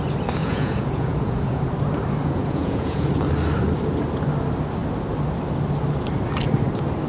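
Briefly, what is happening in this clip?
Small songbirds giving many short, very high-pitched chirps, over a steady low rumble.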